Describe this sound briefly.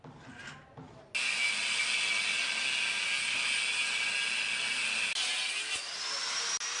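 Angle grinder cutting metal.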